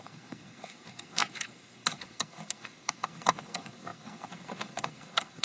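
Irregular light clicks and taps of a screwdriver working out the screws that hold a power window switch in a plastic door panel, about a dozen scattered ticks.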